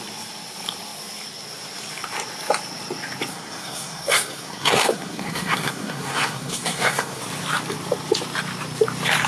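A macaque walking over dry leaves and grass: short, scattered rustles and crunches a second or two apart.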